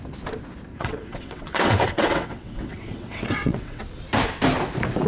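A series of sharp thumps and knocks, the loudest about two seconds in and four more in quick succession near the end, with a short breathy rustle between them.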